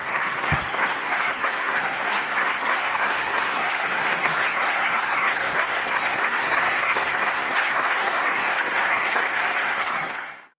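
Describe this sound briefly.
Audience applauding steadily in a theatre.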